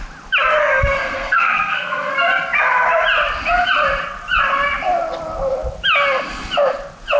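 Hunting hounds baying in a steady string of drawn-out cries, more than one voice overlapping, each cry dropping in pitch at its end: the hounds giving voice as they run a rabbit's trail.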